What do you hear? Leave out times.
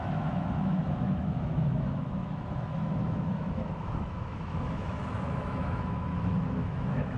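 John Deere 7610 tractor's diesel engine running while working, its note shifting several times as the load changes, with a thin steady whine at times.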